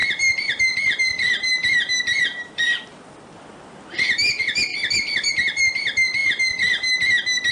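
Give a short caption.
Vicuña calling.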